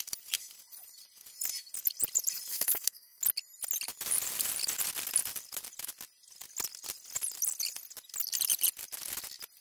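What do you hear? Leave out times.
Small plastic LEGO pieces clicking and clattering on a hard tabletop as they are tipped out of bags and spread by hand, with stretches of rustling plastic bag and scattering pieces.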